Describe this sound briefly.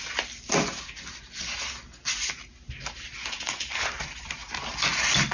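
Rustling and crinkling of paper and plastic as cash envelopes and binder pages are handled.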